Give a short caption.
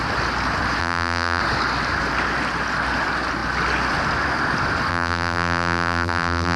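Wind gusting over the microphone with choppy water washing against the rocks, a steady rush throughout.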